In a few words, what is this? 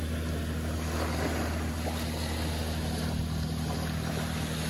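ocean waves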